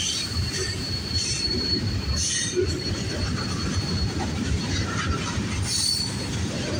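Freight train of autoracks and boxcars rolling past with a steady low rumble, wheels squealing: a thin high squeal that fades out about two and a half seconds in, and several short squeals through the rest.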